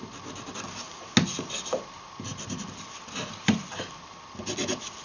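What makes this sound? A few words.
pencil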